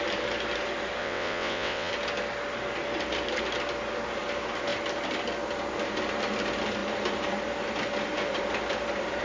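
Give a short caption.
HO-scale model train running around its track: the locomotive's small electric motor gives a steady whine, over a dense run of light clicks from the wheels on the rails.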